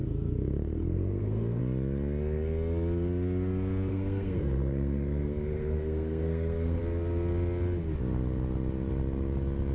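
Taro GP One V3 motorcycle engine accelerating hard through the gears: the revs climb steadily, drop sharply at an upshift about four seconds in, climb again, drop at a second upshift about seven and a half seconds in, then climb once more.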